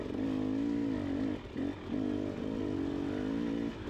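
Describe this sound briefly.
KTM 300 XC two-stroke dirt bike engine being ridden through technical terrain, its revs rising and falling over and over in short bursts of throttle, with brief let-offs now and then.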